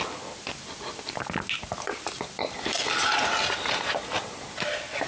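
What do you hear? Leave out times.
Close-miked chewing of red dragon fruit chunks in a creamy sauce: wet biting and mouth sounds with many small sharp clicks, going on steadily.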